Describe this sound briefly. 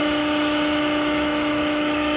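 Vertical hydraulic rag baler's motor and pump running with a steady hum.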